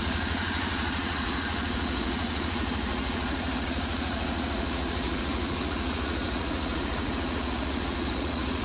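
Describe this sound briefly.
Vertical band sawmill running steadily, its blade sawing lengthwise through a waru log slab as it is fed past.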